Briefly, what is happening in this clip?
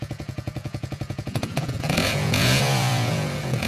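Motorcycle engine idling with a rapid, even pulsing.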